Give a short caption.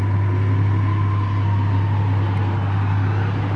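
A steady engine drone runs throughout, with car engines revving over it, their pitch climbing and levelling off again and again.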